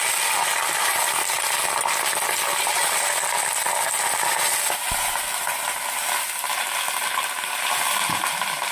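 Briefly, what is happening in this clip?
Food frying in hot oil in a pan.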